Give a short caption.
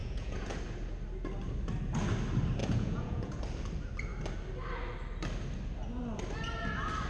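Badminton rackets striking shuttlecocks again and again across several courts in a gym hall, with footfalls on the wooden floor and a few louder knocks, over the chatter of players' voices.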